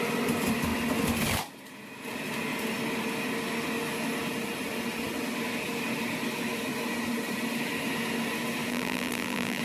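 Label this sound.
juicer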